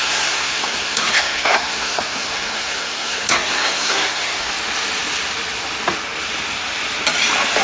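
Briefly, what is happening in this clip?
Carrots and meat sizzling in oil in a kazan, frying for plov. The steady hiss swells now and then, with sharp pops scattered throughout.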